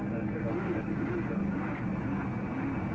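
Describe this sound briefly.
Airliner cabin noise as the jet rolls along the ground after landing: a steady engine drone with faint, indistinct voices over it.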